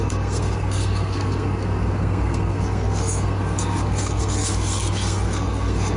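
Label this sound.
paper leaflets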